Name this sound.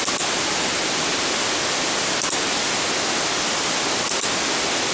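computer mouse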